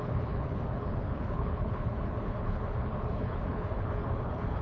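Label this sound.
traffic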